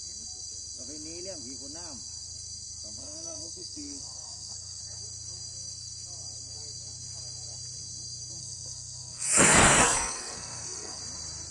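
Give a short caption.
Steady high buzz of insects.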